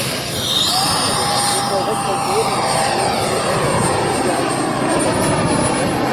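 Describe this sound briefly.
Electric ducted-fan RC speed model with a Wemotec Flüsterimpeller, hand-launched and climbing away under power.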